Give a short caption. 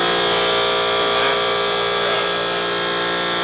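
Steady mechanical drone with a constant high whine, unchanging in pitch.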